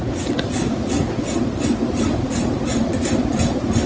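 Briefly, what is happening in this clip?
Ceiling fan running.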